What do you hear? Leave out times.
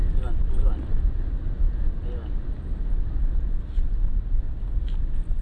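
Wind buffeting the microphone, a steady low rumble throughout.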